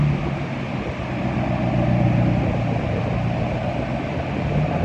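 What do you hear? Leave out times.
Tropical-storm wind buffeting the microphone with a low rumble that swells in gusts, over the wash of storm waves breaking against a seawall bulkhead.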